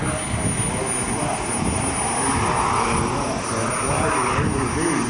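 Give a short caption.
Turbine-powered radio-controlled Jet Legend F-16 model flying overhead.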